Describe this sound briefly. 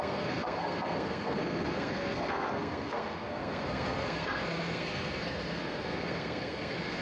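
Liebherr 974 demolition excavator's diesel engine and hydraulics running under load while its shear tears at the steel wall of an oil tank.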